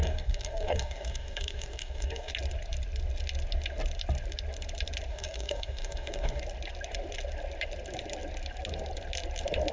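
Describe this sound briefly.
Water heard through a camera held underwater: a steady muffled rushing with a low rumble and many scattered small clicks and crackles.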